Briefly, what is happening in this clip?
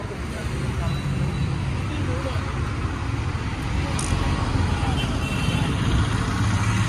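Steady street traffic and engine noise with a low hum, and indistinct voices in the background.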